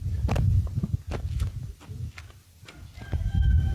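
A rooster crowing faintly near the end, one long held call, over footsteps on a paved street and a low thump.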